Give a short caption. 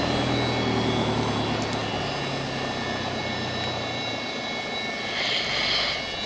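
Mooney M20J's fuel-injected Lycoming four-cylinder engine and propeller running after a hot start, heard from inside the cockpit.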